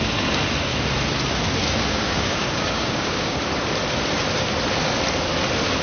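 Steady wind blowing, an even rushing noise with a few faint ticks.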